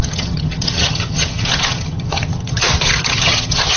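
Foil wrapper of a 2016 Panini Spectra football card pack crinkling as it is handled and opened, with louder crackles about three seconds in and at the end.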